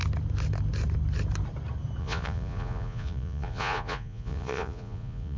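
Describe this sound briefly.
Wooden pepper grinder being twisted, a quick run of dry clicks and crunches as it grinds peppercorns, over a low rumble.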